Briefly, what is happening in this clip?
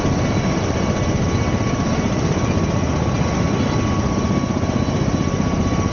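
V-22 Osprey tiltrotor's turboshaft engines running steadily on the ground: a constant roar with a high, steady turbine whine.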